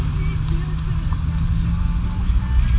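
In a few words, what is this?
car engine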